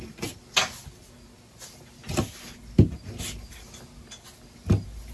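A few faint, scattered taps and soft rustles as a felt finger puppet is handled, turned and set down on a tabletop, with quiet room tone between them.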